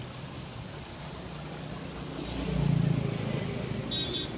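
Car engines running as cars wade slowly through muddy floodwater covering the road, with the wash of water around the wheels. The engine noise swells about two and a half seconds in, and a short high chirp sounds near the end.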